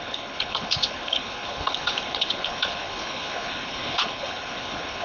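Typing on a computer keyboard: a quick, uneven run of keystrokes for about three seconds, then a single louder key press about a second and a half later, the Enter that runs the typed command.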